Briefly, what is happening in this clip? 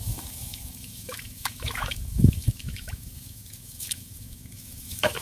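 Hands digging and groping in wet mud: irregular squelches and drips.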